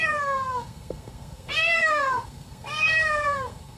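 A cat meowing three times, each meow falling in pitch.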